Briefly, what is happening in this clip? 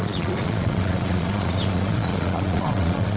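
Outdoor background.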